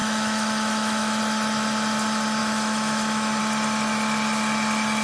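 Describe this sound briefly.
WS-L1530A CNC wood lathe turning a wooden spindle blank while its motorised cutting head shapes the wood. It is a loud, steady machine hum with higher ringing tones over a dense hiss of cutting.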